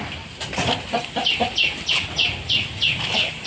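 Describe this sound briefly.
Chickens clucking, with runs of quick repeated high calls, over footsteps on dry leaves and soil.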